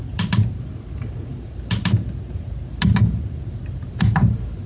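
Push buttons on a SkyRC iMax B6AC V2 hobby battery charger clicking as they are pressed while stepping through the menu to LiPo storage mode. There are four presses about a second apart, each a quick double click.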